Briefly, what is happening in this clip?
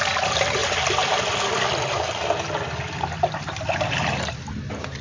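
Water poured from a container into an empty glass aquarium, gushing and splashing as it fills the bottom.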